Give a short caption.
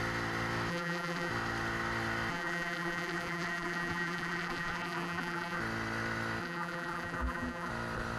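Motorcycle engine running at a steady speed while riding, heard from the rider's seat.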